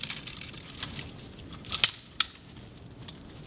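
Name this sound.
footsteps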